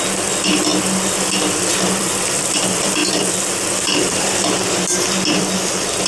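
Perforated metal spatula stirring and tossing vermicelli in an aluminium kadai, clinking and scraping against the pan about twice a second, over a low steady hum.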